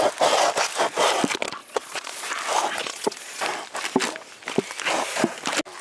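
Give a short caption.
Rustling and crinkling handling sounds with many small clicks, broken by brief pauses.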